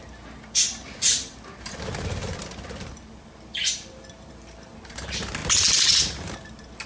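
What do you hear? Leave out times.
Budgerigars bathing in a hand-held bowl of water.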